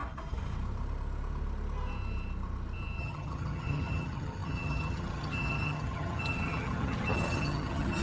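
Gas-powered forklift reversing across a gravel yard: its reversing alarm gives a regular series of short high beeps over the steady low running of its engine.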